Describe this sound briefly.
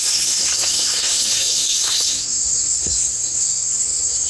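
Insects chirring in a steady high-pitched drone, with a few faint short sounds beneath.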